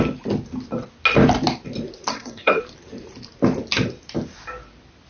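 Raw chicken drumsticks being turned with a wooden spoon in spiced oil in a glass bowl: short, irregular wet squelching strokes that stop shortly before the end.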